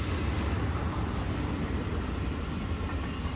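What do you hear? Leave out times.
Florida East Coast Railway freight train's autorack and tank cars rolling past: a steady heavy rumble of steel wheels on rail, with repeated clickety-clack as the wheels cross rail joints.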